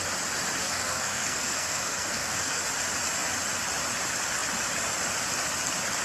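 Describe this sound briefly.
Steady rush and splash of water from a tiered fountain's central jet and arcing side jets falling into its stepped basin.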